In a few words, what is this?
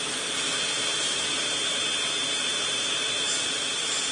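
table saw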